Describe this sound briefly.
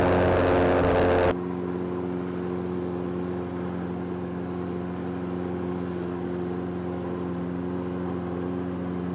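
Makita PLM5600N lawnmower's 190cc four-stroke engine running steadily while mowing grass.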